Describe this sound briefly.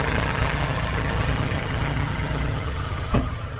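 A motor idles steadily.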